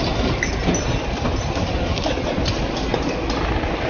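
Loud street-disturbance ambience: a steady, dense rumble with scattered sharp clicks and clatters throughout.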